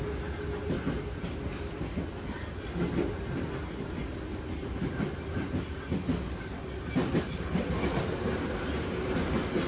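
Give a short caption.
Moscow Metro train running at speed, heard from inside the car: wheels rumbling and clattering on the rails under a steady motor hum.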